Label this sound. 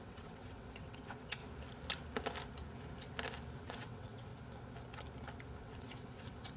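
eating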